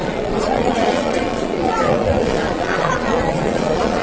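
A large outdoor crowd talking among themselves: a steady babble of many voices at once, with no single speaker standing out.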